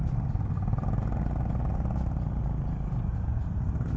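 Honda CB350's single-cylinder engine running steadily at low speed as the motorcycle rolls along, heard from the rider's seat.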